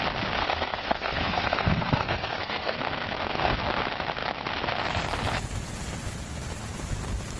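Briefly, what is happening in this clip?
Rain pattering steadily on the fabric roof of a pop-up ground blind, a dense crackle of small drops.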